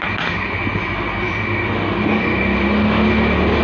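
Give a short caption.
Cooking oil poured into a bare steel wok on the stove.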